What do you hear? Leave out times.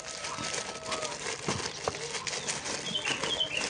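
Thin plastic bags crinkling and rustling in quick irregular crackles as hands squeeze and roll sticky tapioca dough into cilok balls inside them.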